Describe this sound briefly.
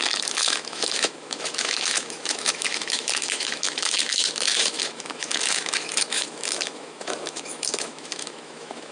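Plastic granola bar wrapper being crinkled and torn open by hand.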